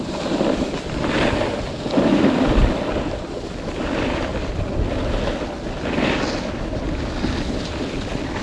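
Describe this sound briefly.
Skiing-slope descent: edges sliding and scraping through soft snow in a steady hiss that swells several times, with wind buffeting the microphone.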